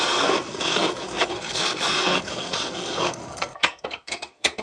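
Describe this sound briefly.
A wooden ball being sanded: sandpaper scratching against the ball as it spins on the lathe, uneven and in stop-start stretches.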